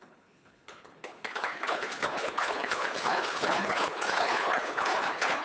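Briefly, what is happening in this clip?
The last piano chord rings out and dies away.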